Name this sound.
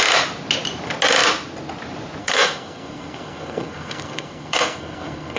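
toy crane winch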